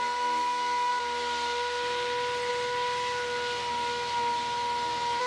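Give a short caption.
Air-powered random orbital sander running on old wagon-gear wood: a steady high whine whose pitch wavers slightly as it works.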